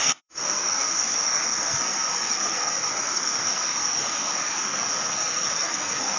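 Steady riverside ambience: the hiss of flowing river water with a constant high-pitched insect drone. The sound cuts out completely for a moment just before half a second in.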